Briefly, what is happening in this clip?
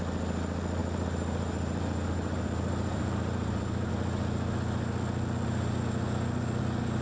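Diesel truck engine running at a steady speed.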